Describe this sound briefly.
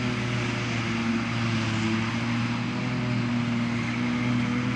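Large tractor diesel engine pulling a loaded silage wagon, running in a steady drone, with a forage harvester working alongside. The pitch rises and falls only slightly.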